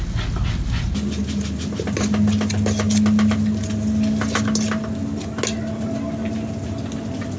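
Metal ladle clicking and scraping against a large aluminium pot as spice paste is stir-fried. About a second in, a steady low drone starts and holds, and one louder knock comes about five seconds in.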